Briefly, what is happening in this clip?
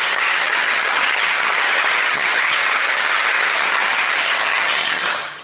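Audience applauding.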